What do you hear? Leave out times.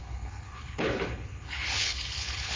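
Packaging being handled on a stainless steel table: scattered light clicks and rustles of cardboard boxes and plastic wrapping.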